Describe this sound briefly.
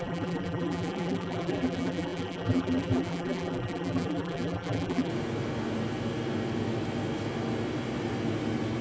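A steady, loud mechanical rushing drone with a few faint steady hums in it. It holds level throughout with no distinct events.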